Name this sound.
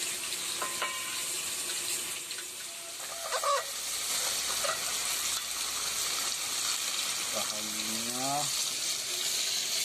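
frying food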